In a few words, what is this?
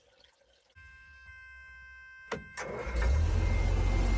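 truck engine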